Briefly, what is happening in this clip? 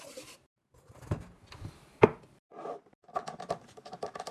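A string of short handling sounds: a wooden lid knocking onto a ceramic butter dish, packaging tearing and rustling, and a snack bag emptied into a clear plastic container, with sharp taps and clicks throughout.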